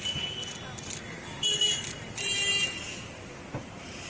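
Street traffic noise with short, high-pitched horn toots, three in all: a faint one at the start, then two louder ones about a second apart in the middle.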